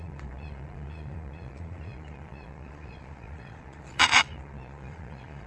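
A Miligold macaw (military × blue-and-gold hybrid) gives one short, harsh squawk a little over three and a half seconds in. Under it run a steady low rumble and faint, rapidly repeated high chirping.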